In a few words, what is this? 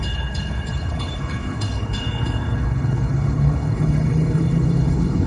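crossing bell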